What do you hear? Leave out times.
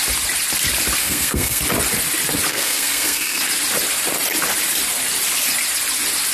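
Outdoor forest sound.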